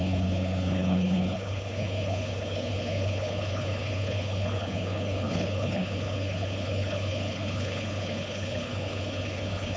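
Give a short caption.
Kubota combine harvester's diesel engine running steadily under load while the machine is bogged in deep paddy mud.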